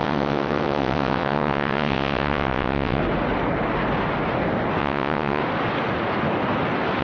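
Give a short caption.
A steady, loud rush of wind over the microphone, mixed with the roll of Seismic Alpha urethane skateboard wheels on asphalt, from a downhill skateboard at high speed.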